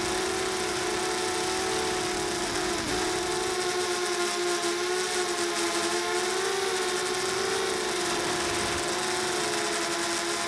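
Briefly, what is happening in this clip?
Brushless motors and propellers of a 240-size FPV racing quadcopter whining steadily, heard close up from the camera mounted on the drone. The pitch wavers gently up and down as the throttle changes.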